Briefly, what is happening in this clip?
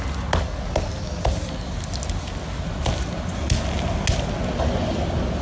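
Dried kava root being pounded with a hand-held round stone.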